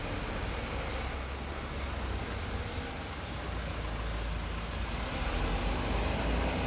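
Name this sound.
bus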